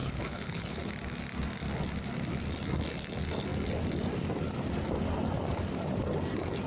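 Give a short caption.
Steady rush of road and wind noise from riding along a city street, with a low, even engine drone underneath.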